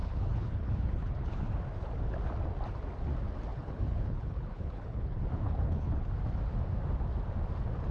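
Wind buffeting a GoPro's microphone in a steady low rumble, over waves washing on the shore.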